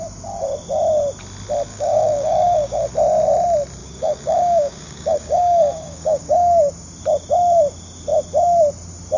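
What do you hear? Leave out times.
Spotted doves cooing.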